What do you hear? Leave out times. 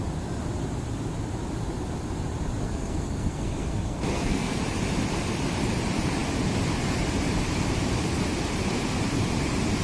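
Muddy floodwater of the Kaveri river rushing and churning through rapids, a steady rush of water noise.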